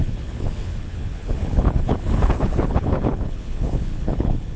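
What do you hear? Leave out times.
Wind buffeting the microphone of a camera on a moving vehicle, in uneven gusts that swell and fade over a steady low rumble of road and engine noise.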